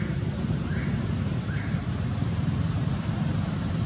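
Steady low rumble of outdoor background noise, with three short rising chirps in the first half and a faint high peep repeating about every second and a half.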